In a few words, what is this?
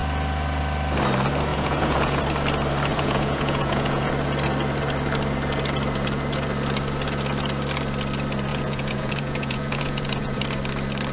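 tractor tiller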